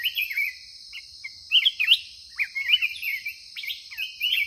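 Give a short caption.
Black-crested bulbuls singing.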